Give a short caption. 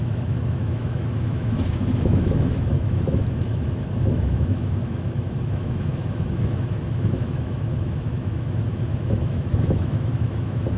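Interior sound of a 2012 NABI 416.15 transit bus under way, dominated by its Cummins ISL9 diesel engine running steadily, with occasional knocks and rattles.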